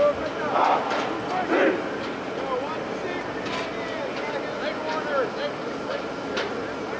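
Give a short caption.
Distant, unintelligible voices of a football team at practice, calling and talking.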